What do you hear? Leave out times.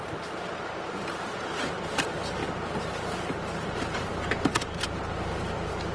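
Things being packed into a car boot: a few short knocks and clicks over a steady outdoor noise.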